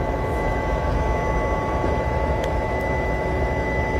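Creality Ender 2 3D printer running its pre-print purge: the stepper motors give a steady high whine of several fixed pitches over a low hum, with a few faint clicks.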